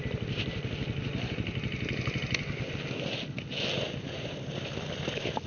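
Trial motorcycle engine running at low revs with a rapid even pulse, with a few knocks around two and a half seconds in as the bike goes over; the engine keeps ticking over afterwards.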